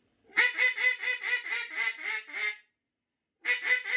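Acrylic Big Bore mallard duck call blown in a quick run of about ten hen-mallard quacks, roughly four a second, each dropping in pitch and the run fading slightly. After a short pause a second run of quacks begins near the end.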